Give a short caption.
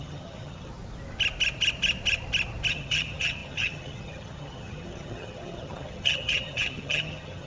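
Kingfisher calling.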